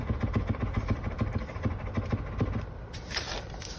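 Felt tip of a Birchwood Super Black touch-up paint pen dabbing and scratching on a paper notepad, a quick run of small irregular taps, as the paint is worked to flow from the tip. A brief rustle of paper about three seconds in.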